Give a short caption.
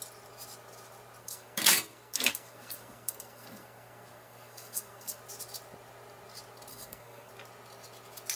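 Kitchen tap running hard into a stainless steel sink while raw chicken is washed in a glass bowl.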